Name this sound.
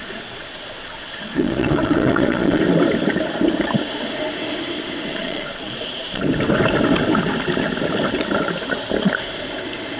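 scuba bubbles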